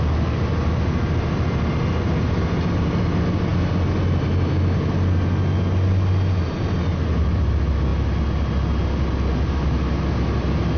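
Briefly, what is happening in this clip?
Engine and road noise of a 2007 Gillig Phantom transit bus heard from inside while it drives: a steady, loud low engine hum.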